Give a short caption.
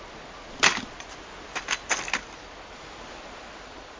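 One sharp, loud crack.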